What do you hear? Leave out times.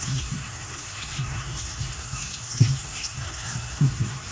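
Kitchen faucet running into the sink as plums are rinsed by hand under the stream, with small knocks of fruit and hands in the water.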